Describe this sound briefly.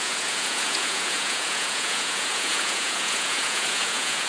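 Flooded creek in spate, with brown floodwater rushing over rocks in whitewater rapids.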